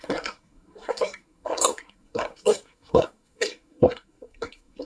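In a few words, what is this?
swallowing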